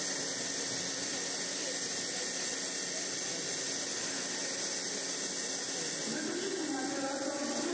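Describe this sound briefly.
Machine milking in progress: a steady hiss from the running milking machine.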